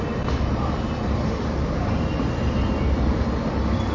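Steady low rumble of background noise with a faint hiss over it, even throughout, with no speech.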